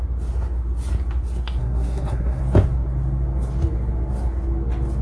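Hands pressing and patting a folded packet of buttered dough on a granite countertop: soft rustling with a few light taps, the sharpest about halfway through. A faint steady hum runs underneath.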